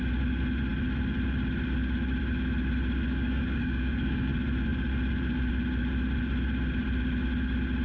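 A 750cc racing car's engine idling steadily, heard from inside the caged cockpit, with no revving.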